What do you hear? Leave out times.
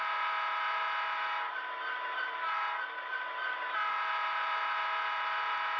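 Tsunami sound decoder in an HO-scale Athearn SD70M model playing a diesel locomotive air horn through its small onboard speaker.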